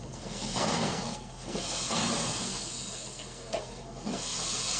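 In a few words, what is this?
steam locomotive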